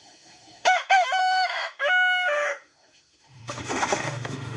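A rooster crowing once, a single cock-a-doodle-doo of about two seconds with a short break in the middle. After a brief hush, a steady low hum with a hiss over it sets in.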